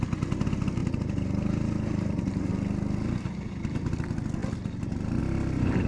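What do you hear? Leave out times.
Classic Vespa scooter's two-stroke engine running under load on a rough track, its note rising and falling with the throttle.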